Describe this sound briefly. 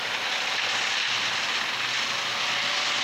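An engine running, its pitch shifting up and down a few times, over a steady rushing noise.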